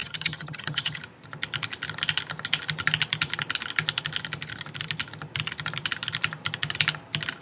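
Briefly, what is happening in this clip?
Fast, continuous typing on an Amano V3 prototype mechanical keyboard: full aluminum case with burger mount, 2023 Nixie switches lubed on the stem, and GMK keycaps. A dense run of keystrokes is broken by a few short pauses.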